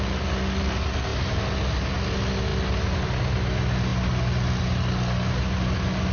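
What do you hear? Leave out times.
Tractor engine idling steadily, its note shifting slightly now and then.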